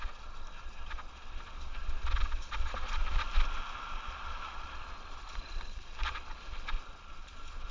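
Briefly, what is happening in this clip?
Scott Aspect 770 mountain bike rolling fast down a leaf-covered dirt singletrack: tyre noise on dirt and leaves, scattered rattles and knocks from the bike over bumps, with wind buffeting the helmet camera's microphone as a loud, uneven rumble.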